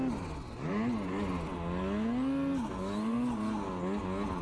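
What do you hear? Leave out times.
Snowmobile engine revving up and down continuously.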